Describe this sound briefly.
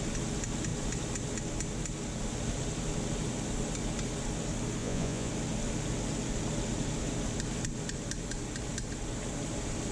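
Deep fryer running: a steady hiss with a low hum under it, without a break.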